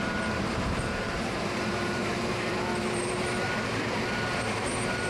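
Forestry harvester's diesel engine running steadily, with a short high warning beep repeating a little faster than once a second.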